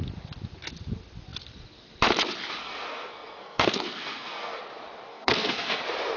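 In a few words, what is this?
rifle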